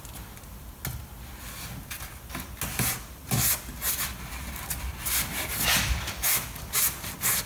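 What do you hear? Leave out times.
Hands pressing and rubbing a foam pillar into a plastic kayak's cockpit.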